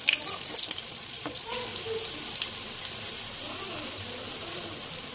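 Breadcrumb-coated potato patties shallow-frying in hot oil in a pan: a faint, steady sizzle with scattered small crackles.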